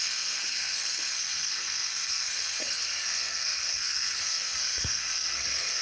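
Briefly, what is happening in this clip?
A steady, dense, high-pitched chorus of insects, unbroken, with a few faint taps scattered through it.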